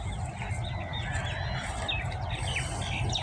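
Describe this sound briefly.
Birds chirping in many short calls over a steady, low background noise.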